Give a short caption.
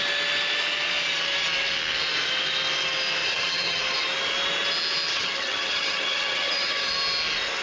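Electric angle grinder switching on and running steadily as it grinds down a cow's hoof during hoof trimming.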